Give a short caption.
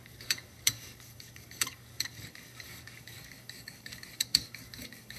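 Hand brayer rolling ink over a carved relief printing block: a quiet rolling with scattered light clicks as the roller is pressed down and lifted.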